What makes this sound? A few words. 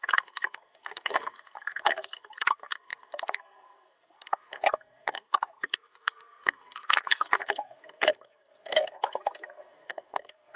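water splashing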